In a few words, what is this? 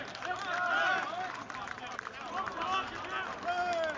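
voices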